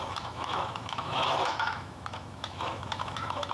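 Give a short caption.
Cheap single-speed toy radio-controlled dump truck's small electric motor and plastic gears running in short spurts as it is driven on a wooden tabletop, with a rapid stream of clicks and ticks.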